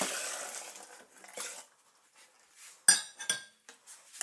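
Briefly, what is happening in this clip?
A wooden spoon stirring and knocking in a large aluminium stockpot of mash.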